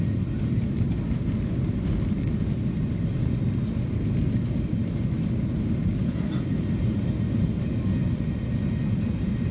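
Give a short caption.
Boeing 737 jet engines at takeoff thrust, with the rumble of the takeoff roll, heard from inside the cabin: a loud, steady, deep rumble that carries on unchanged as the plane lifts off.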